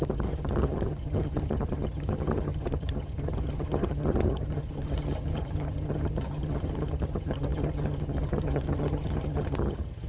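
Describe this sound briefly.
Wind buffeting the microphone of a bike-mounted camera over the steady crunch of bicycle tyres on a gravel road, with many small rattles and clicks from the bike shaking over the loose stones.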